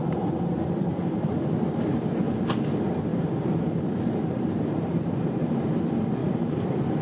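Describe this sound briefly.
Airbus A319 cabin noise during the takeoff roll: the engines at takeoff thrust and the undercarriage rumbling along the runway, with a few sharp knocks.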